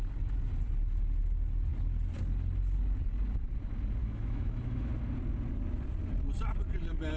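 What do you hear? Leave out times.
Steady low rumble of a car riding on the road, heard from inside the cabin, with people talking at times over it.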